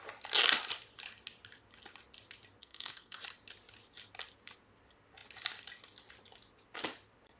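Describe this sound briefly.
Plastic wrapping or card sleeves crinkling and rustling as they are handled, in irregular bursts.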